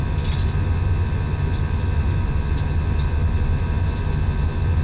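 Steady in-flight cabin noise of an Airbus A320: a deep engine and airflow rumble with steady whining tones above it, and a few faint ticks.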